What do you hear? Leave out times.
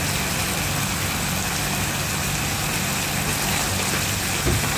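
Kangkong in adobo sauce sizzling steadily in a pan over a low steady hum.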